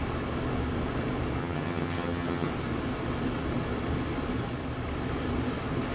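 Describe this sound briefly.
Steady hiss with a low hum, and a few faint clicks from the plastic and metal parts of a handheld radio being handled and fitted together.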